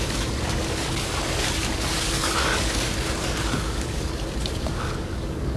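Harbour water splashing and sloshing as a man climbs out of it onto a wooden dock, over a steady hiss with a faint steady hum.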